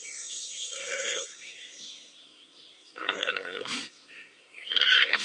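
Three short calls from South American camelids, the first about half a second in and the last near the end.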